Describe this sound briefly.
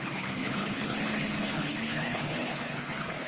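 Several motorcycle engines running at low revs, ridden slowly, their pitch drifting up and down a little with the throttle.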